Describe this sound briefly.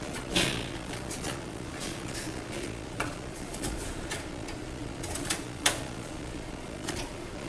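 Irregular metallic clicks and taps as a stamped-steel motherboard I/O shield is pressed and snapped into the rear opening of a Lenovo ThinkCentre steel PC case.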